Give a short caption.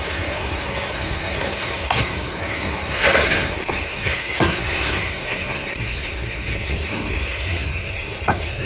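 Forest insects, crickets among them, chirring steadily in a high thin tone, with a few sharp clicks and knocks scattered through.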